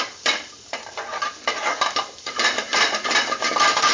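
Metal spoon stirring and scraping paneer and green chillies around a metal frying pan in quick, repeated strokes. The stirring eases for about a second early on, then picks up again and stops right at the end.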